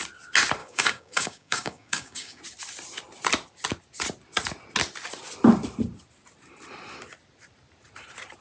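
A thick matte tarot deck being hand-shuffled from one hand to the other, the cards slapping together in a steady run of about two and a half strokes a second, then one duller thump about five and a half seconds in. The cards slide freely without sticking together.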